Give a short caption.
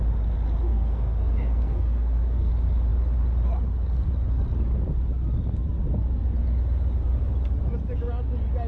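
Steady low rumble of an idling car engine.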